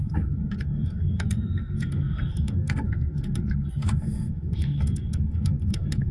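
Camera handling noise: light, irregular clicks and ticks, several a second, over a steady low hum as the camera is moved about.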